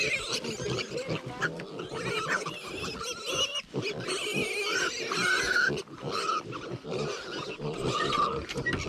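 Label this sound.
farm animals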